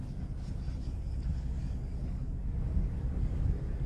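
Wind buffeting the microphone over the steady low rumble of a fishing boat at sea.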